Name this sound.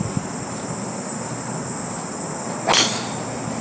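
golf club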